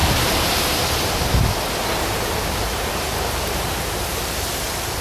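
Steady wash of sea surf breaking on a rocky shore, with wind buffeting the microphone in two short low rumbles: one at the start and one about one and a half seconds in.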